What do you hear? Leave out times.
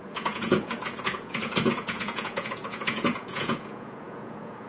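Fast typing on a mechanical keyboard.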